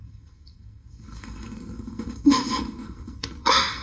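A cotton pad rubbing over the lips to wipe off lipstick: a faint scrubbing that starts about a second in. Two short breathy bursts come through it, the second, near the end, with a little voice in it.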